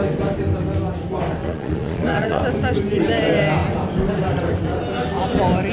Club/Pub, Bucharest, Str. Academiei nr.19
people, talking, pub, atmosphere
Bucharest, Romania, 20 November 2011, 14:02